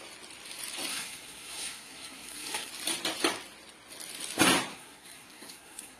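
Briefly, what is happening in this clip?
Crinkling and rustling of clear plastic wrapping being handled and pulled about on a glass-top gas stove.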